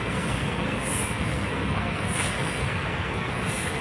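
Diesel bus engines idling, a steady low rumble with no rise or fall.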